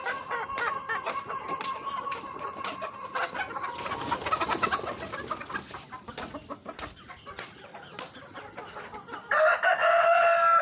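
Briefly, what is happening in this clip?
Native deshi chickens clucking.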